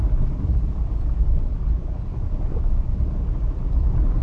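Steady, uneven low rumble of a vehicle driving through heavy rain, road and rain noise mixed together.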